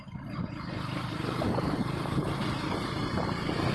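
KTM 250 Duke's single-cylinder engine running steadily while riding, under a hiss of wind on the microphone. The sound drops out almost entirely for a moment right at the start, then builds back within about a second.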